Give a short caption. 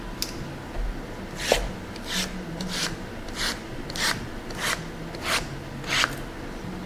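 Shrink-wrapped cardboard trading-card boxes sliding against one another as they are pulled from the bottom of a stack and set back on top: the boxes are being shuffled.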